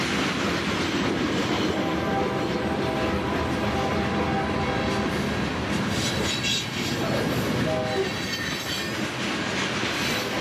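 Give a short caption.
Covered hopper cars of a freight train rolling steadily past at close range, wheels clicking over the rail joints. Steady ringing squeals from the wheels come and go.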